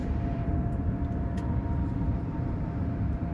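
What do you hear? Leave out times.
Steady low road rumble inside a moving vehicle, coming in abruptly after a brief silence.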